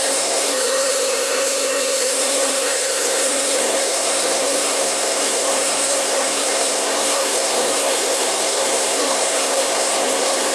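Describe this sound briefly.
A bank of Harbor Freight Central Pneumatic 2.5 HP, 125 PSI air compressors starting up in sequence: a click.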